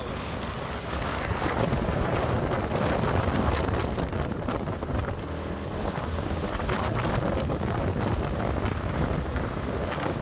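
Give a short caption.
Wind buffeting the phone's microphone on a moving motorcycle, over the Yamaha motorcycle's running engine and road noise. The rush rises and falls throughout.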